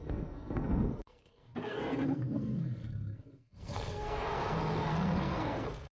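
Three long, rough film-dinosaur roars in a row. Each lasts one to two seconds with a short gap between them, and the third is the longest.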